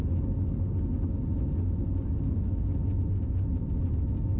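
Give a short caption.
Airbus A320neo's CFM LEAP-1A turbofan engines spooling up to takeoff thrust, heard inside the cabin.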